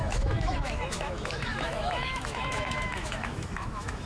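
Several voices shouting and calling out across an open soccer field, unintelligible, some held as long calls in the second half. A sharp knock and a low rumble on the microphone come right at the start.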